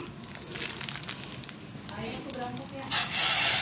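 Plastic bag of fish-bait dough crinkling faintly as it is handled. About three seconds in, a loud steady hiss sets in from the pot of nearly boiling water on the gas burner.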